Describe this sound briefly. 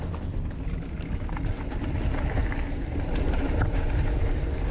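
Mountain bike riding down a trail with wind buffeting the camera microphone, a low tyre rumble and frequent sharp rattles over bumps.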